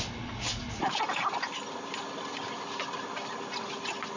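Light, irregular clicks and taps of tools and parts being handled, over a faint steady hum.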